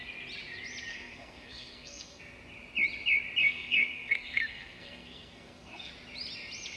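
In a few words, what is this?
bird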